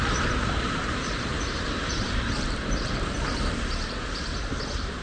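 Footsteps on a hard walkway, about two to three a second, over a low wind rumble.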